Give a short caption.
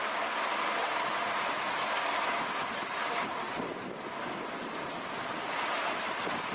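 Heavy thunderstorm downpour.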